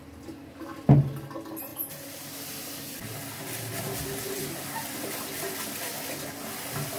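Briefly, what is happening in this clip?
Rice being rinsed in a bowl in a kitchen sink.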